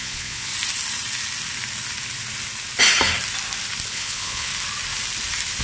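Chopped carrots and beans sizzling in ghee in a nonstick pan while a wooden spatula stirs them. The stirring is briefly louder about three seconds in.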